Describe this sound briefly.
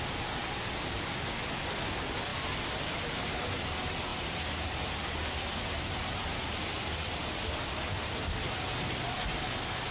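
Steady rush and hiss of water spraying and pouring from the pipes and nozzles of a water-park play structure.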